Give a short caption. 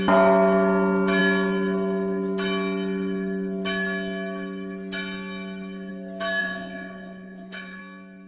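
Church bells ringing before the service.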